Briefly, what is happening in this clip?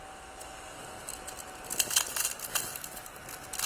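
Emoji Crumby battery-powered 12,000 RPM mini vacuum running with a steady whine, moved over fabric upholstery. Bursts of crackling clicks come again and again as cracker crumbs are picked up.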